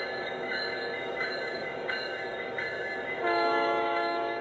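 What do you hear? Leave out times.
A model SD70 diesel locomotive's RailPro onboard sound system plays a steady diesel engine sound.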